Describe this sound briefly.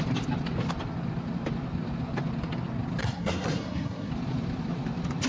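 Plastic trim panel on a Tesla Model Y frunk being pressed and snapped into its clips: scattered light clicks and knocks.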